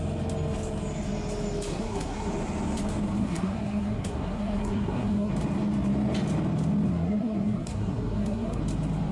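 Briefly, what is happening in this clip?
Interior running noise of a 2012 Mercedes-Benz Citaro Facelift G articulated bus with Voith automatic gearbox, heard from a passenger seat: a steady engine hum and road rumble while driving, with scattered light rattles and clicks.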